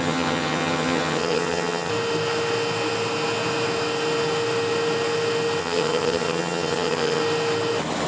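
A steady hum with a single held tone, which jumps to a higher pitch about one and a half seconds in and changes again near the end.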